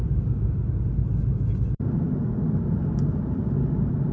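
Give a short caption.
Steady airliner cabin noise.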